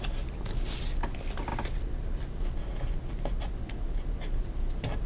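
Game cards being handled: faint rustling and a few light clicks as a stack of cards is flipped through and set down by hand.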